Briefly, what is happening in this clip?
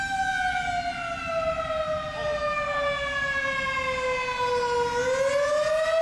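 Federal Signal 2001-SRNB electromechanical rotating siren sounding the attack signal.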